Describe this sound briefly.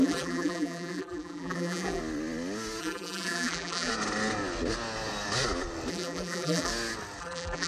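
Yamaha YZ250 two-stroke motocross bike heard from onboard, its engine revving up and dropping off again and again as the rider works the throttle and shifts gears.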